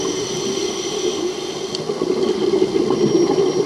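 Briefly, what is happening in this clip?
Scuba diver breathing through a regulator underwater: a hissing inhale with a faint high whistle.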